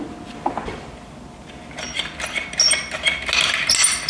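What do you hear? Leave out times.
A plug pushed into a wall outlet with a couple of handling thumps.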